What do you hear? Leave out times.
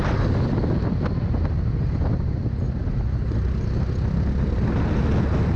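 Racing kart engine running under load close to the onboard microphone, its note rising and falling with speed through the corners.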